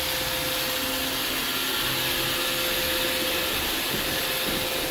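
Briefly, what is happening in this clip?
iRobot Roomba 675 robot vacuum running on a bare wood floor.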